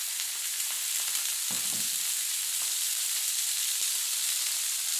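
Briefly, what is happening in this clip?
Barramundi fillets frying skin-side down in olive oil on a hot flat griddle pan: a steady sizzle that builds in loudness, with scattered pops of spitting oil.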